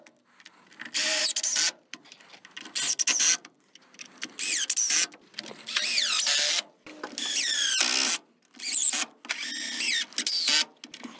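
Power drill driving screws into wood framing in a series of short runs, eight or nine in all, the motor's pitch sliding up and down within each run.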